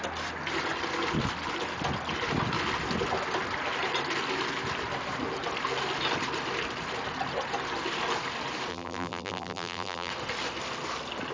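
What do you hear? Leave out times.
Hand-operated well pump being worked, water gushing steadily through its outlet pipe into a plastic bucket, with occasional short knocks.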